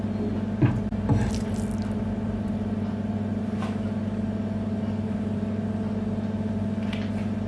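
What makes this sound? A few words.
knife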